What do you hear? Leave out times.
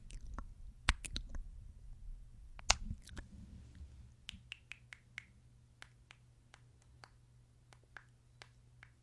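Close-miked kissing and lip sounds: wet smooches and lip smacks as sharp separate clicks.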